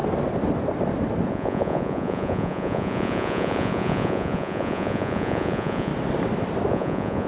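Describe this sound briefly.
Steady rumble of a car driving on a city street: road and tyre noise with wind on the microphone.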